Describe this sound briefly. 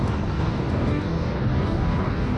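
Single-cylinder four-stroke dirt bike engine running at a steady cruising speed, heard loud and close from the filming rider's own bike, with a dense rumble of engine and wind.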